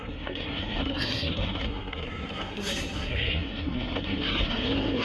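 Steady rushing noise of wind and water, with two short, brighter hisses about a second and about three seconds in.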